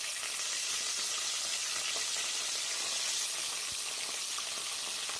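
Raw chicken pieces frying in hot oil in a metal pot: a loud, steady sizzle.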